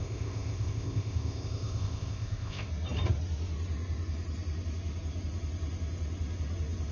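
Diesel locomotive engine idling close by: a steady low throb with a constant hiss over it.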